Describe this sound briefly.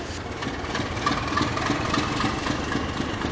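Class 37 diesel locomotive moving slowly.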